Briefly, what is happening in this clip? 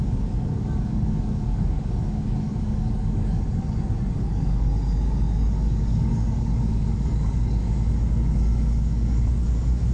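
Cabin noise of a Boeing 717 descending on approach: a steady low rumble of airflow and its rear-mounted Rolls-Royce BR715 turbofans, with a thin engine whine.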